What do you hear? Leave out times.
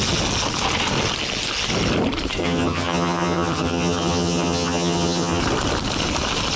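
Mountain bike riding fast down a rocky singletrack: tyres crunching over loose stones and the bike rattling with many small knocks, under heavy wind noise on the microphone.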